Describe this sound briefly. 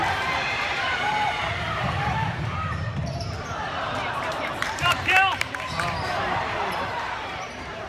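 Basketball bouncing on a hardwood gym floor during a game, under steady crowd chatter and shouts that echo in a large hall.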